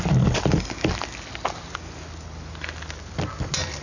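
Chopped vegetables tipped from a bowl into a stainless steel pan on a grill over a wood fire: a loud tumble and clatter in the first second, then scattered crackles and clicks over a low steady hum.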